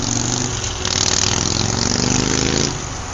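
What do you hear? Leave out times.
A motor vehicle engine in street traffic revving up over a steady low engine hum.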